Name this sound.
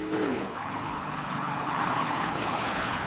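pickup truck engine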